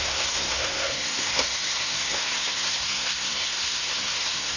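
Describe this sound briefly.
Small turmeric-coated fish shallow-frying in oil in an iron kadai (wok), a steady sizzle with a couple of faint ticks.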